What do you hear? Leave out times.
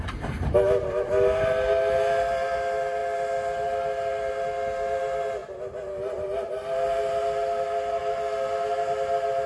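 Steam whistle of coal-fired steam locomotive Dollywood Express #70, blown in three long blasts run almost together, each a steady chord of several notes.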